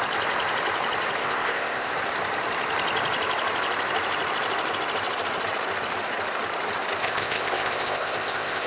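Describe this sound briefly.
Engines of vintage farm tractors running steadily at low speed as the tractors drive past one after another. There is a brief, louder burst late on.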